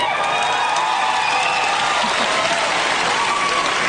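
Large auditorium audience applauding, with cheering voices rising and falling over the clapping.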